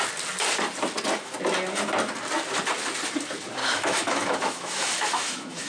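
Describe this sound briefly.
Irregular rustling and clicking of cardboard and plastic packaging and vacuum parts being handled while a Shark carpet cleaner is unpacked from its box.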